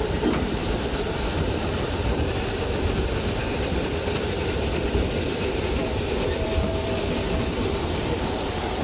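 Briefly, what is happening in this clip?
Narrow-gauge train climbing a steep grade behind a two-truck Shay geared steam locomotive working at full throttle: a steady, loud rumble of the engine and the cars rolling on the rails.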